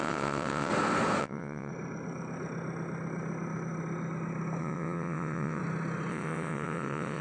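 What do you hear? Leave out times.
JCB backhoe loader's diesel engine running steadily at close range.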